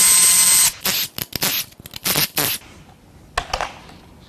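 Cordless ratchet running with a steady motor whine for about a second as it spins a bracket bolt out. A quick series of metallic clicks and rattles follows as the loose bolt and socket are handled, then a few faint ticks.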